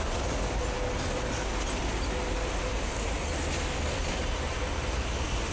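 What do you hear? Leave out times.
Heavy highway traffic.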